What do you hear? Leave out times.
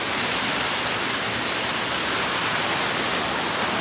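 Waterfall in the gorge below.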